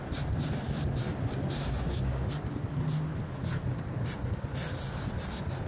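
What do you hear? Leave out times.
Aerosol spray paint can hissing in short, irregular bursts as paint is sprayed onto a wall, over a low rumble.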